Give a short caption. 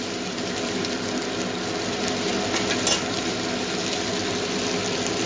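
Chicken drumettes sizzling steadily in hot oil in a nonstick frying pan as they are turned with chopsticks.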